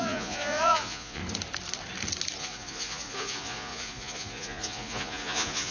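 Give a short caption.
Dry grass fire crackling steadily.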